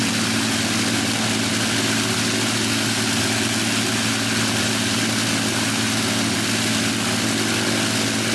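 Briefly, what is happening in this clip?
The four Merlin V12 engines of an Avro Lancaster running together with propellers turning, a loud, steady, even drone that neither rises nor falls.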